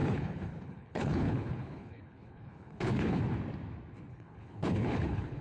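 Old black-powder guns fired one at a time down a line of shooters: four loud shots, one to two seconds apart, each followed by a long rolling echo that slowly dies away.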